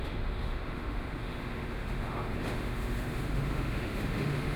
Sichuan Road, Shanghai - in the Street
Traffic Sound, Old small streets, Narrow channel, Binaural recordings, Zoom H6+ Soundman OKM II